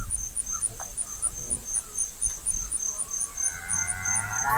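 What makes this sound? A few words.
cow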